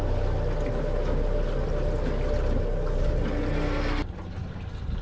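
Small motorboat underway: steady engine and rushing water and wind noise. About four seconds in it gives way abruptly to quieter water lapping.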